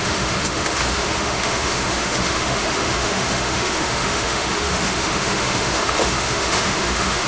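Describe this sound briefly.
Steady whooshing machine noise with a low hum, unchanging throughout, with a few faint clicks of handling.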